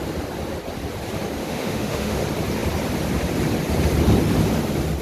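Ocean surf washing ashore, a steady rush that swells to its loudest about four seconds in and then eases off.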